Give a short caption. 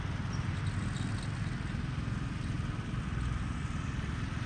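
A small vehicle engine running steadily at low speed, with road and wind noise.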